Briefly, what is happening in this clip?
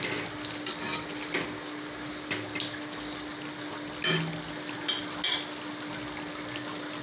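Metal spatula stirring and scraping chicken curry in a steel kadai, with scattered clicks against the pan over the hiss of the simmering liquid and a steady low hum.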